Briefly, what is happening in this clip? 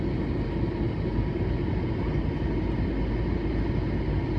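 Airbus A321-200 cabin noise on approach: a steady rush of airflow and jet engine noise, heavy in the low end.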